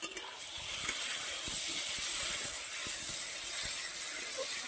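A metal spatula scrapes and stirs Malabar spinach seed clusters coated in mustard-poppy paste around a metal wok, with oil sizzling that swells about a second in. This is the sauté stage, with the spices frying in the oil until the oil separates.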